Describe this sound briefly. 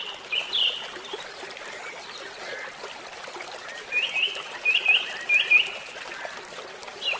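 River water flowing steadily over rocks, with a songbird singing short phrases of chirps several times over it.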